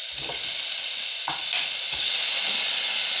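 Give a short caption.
Chicken and potato pieces sizzling in a hot saucepan as they sauté.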